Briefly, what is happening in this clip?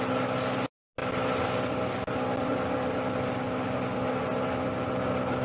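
An engine idling with a steady, even drone, a boat motor in a harbour.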